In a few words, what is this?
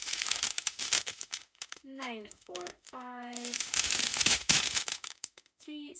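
plastic bag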